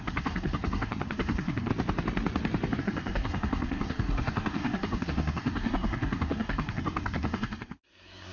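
Helicopter rotor chop: a fast, even beat of blades over a low rumble, cutting off suddenly about seven and a half seconds in.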